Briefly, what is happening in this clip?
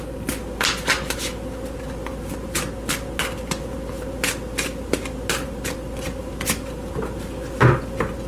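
A deck of oracle cards being shuffled by hand.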